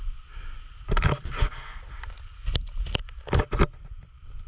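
Footsteps on a leafy forest floor: a few irregular steps and cracks of twigs, over a steady low rumble of wind on the handheld camera's microphone.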